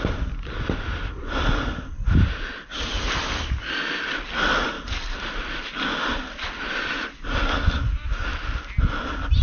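A man breathing heavily in and out, with low thumps and rustling from his steps through grass.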